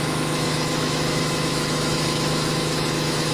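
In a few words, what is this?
electric motor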